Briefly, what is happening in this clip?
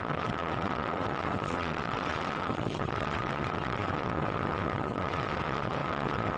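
Wind rushing steadily over the microphone of a moving vehicle, with the vehicle's engine running underneath and a steady thin tone throughout.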